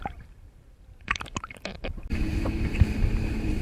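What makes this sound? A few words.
jet ski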